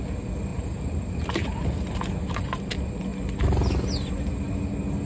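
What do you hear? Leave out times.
House sparrows feeding from a foil pie pan.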